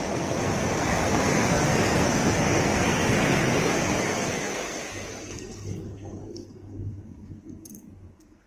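Surf breaking and washing up a gravel beach: a wide rush of water noise swells in, holds for a few seconds and dies away about halfway through. It leaves a quieter low rumble with a few faint clicks.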